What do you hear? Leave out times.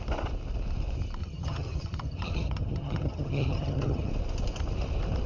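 A Propain Rage downhill mountain bike ridden fast down a dirt trail, heard from a camera on the bike or rider. There is a constant low rumble of tyres and wind, with many sharp rattles and clatters from the bike as it takes the bumps.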